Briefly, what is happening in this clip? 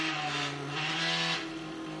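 Stepper motors of a homemade pen plotter whining as they drive the pen across the paper, their steady tones shifting in pitch as the head changes speed and direction.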